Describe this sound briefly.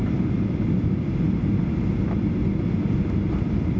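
Steady cabin noise inside a Boeing 737-800 on final approach, heard from a rear seat: the low rumble of its CFM56 turbofan engines and the airflow over the extended flaps.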